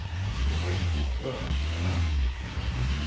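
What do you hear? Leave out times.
Motorcycle engine being revved again and again, its pitch rising and falling with each blip.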